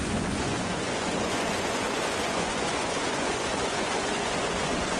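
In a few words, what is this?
thunderstorm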